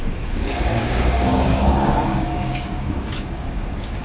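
A car driving past close by, its engine and tyre noise swelling to a peak about halfway through and then fading away.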